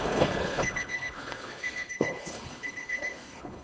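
Nissan Murano CrossCabriolet's dashboard warning chime sounding. It is a quick run of high beeps repeated about once a second, with a single click near the middle.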